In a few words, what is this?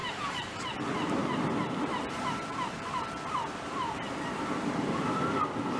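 water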